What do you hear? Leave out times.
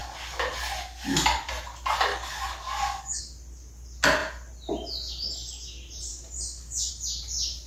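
A spoon scrapes repeatedly against a metal saucepan and a condensed-milk can as the milk is poured in and worked.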